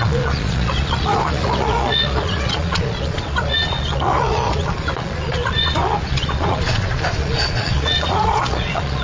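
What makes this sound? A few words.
chicken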